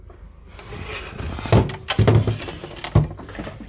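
Handling noise around a portable radio-cassette player: rustling and light knocking, with three sharper knocks in the middle.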